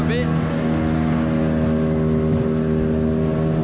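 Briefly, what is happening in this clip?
Outboard motor on a small aluminium tinny running steadily under way, a loud even drone.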